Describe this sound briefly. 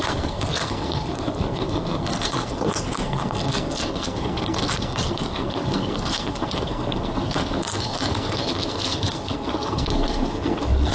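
Guinea pigs chewing and gnawing on a slice of watermelon: a continual run of small, irregular crunching clicks.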